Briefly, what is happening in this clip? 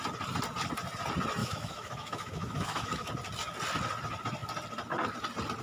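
A small engine running steadily on the fishing boat, with a thin steady whine over its rumble and a few sharp knocks scattered through.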